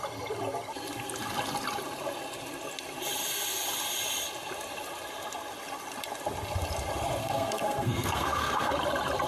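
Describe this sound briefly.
Underwater recording of scuba divers' exhaled air bubbling up, in repeated surges over a steady watery hiss.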